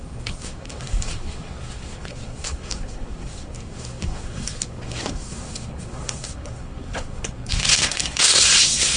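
Soft clicks of trading cards being handled, then, about seven and a half seconds in, a loud burst of crinkling and tearing from card-pack wrapping being torn open, lasting about a second and a half.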